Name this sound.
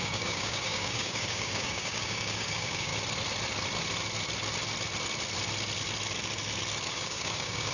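dragster engine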